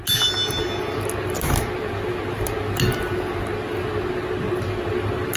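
A hen's beak clicking against a small stainless steel bowl as she pecks at blueberries: a few sharp taps spread out over several seconds. The first and loudest sets the bowl ringing briefly. A faint steady hum runs underneath.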